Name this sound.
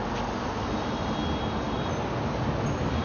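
traffic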